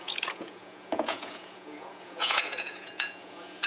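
Metal utensils clinking and scraping against a stainless steel bowl of chopped fruit as it is stirred, in several short clatters.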